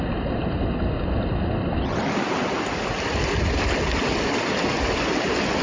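Shallow creek running over a sandy, stony bed: a steady rush and babble of water.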